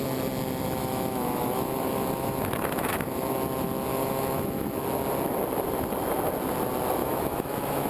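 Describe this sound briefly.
Knurrus FPV flying wing's motor and propeller heard from the onboard camera.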